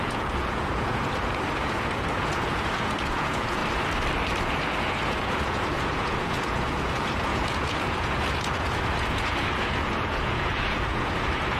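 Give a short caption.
Steady rain falling, an even hiss with faint scattered drop ticks, swelling slightly now and then.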